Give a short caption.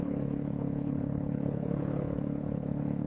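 Motorcycle engine running steadily at low speed, heard from the rider's seat.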